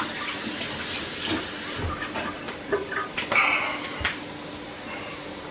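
Thick honey draining from a conical nylon strainer in a thin stream into a bucket of honey, a faint soft liquid pouring sound, with a few light knocks and handling sounds midway and a steady low hum.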